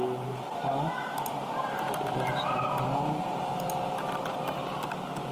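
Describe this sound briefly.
Computer mouse clicks and keyboard key presses: a few scattered sharp clicks.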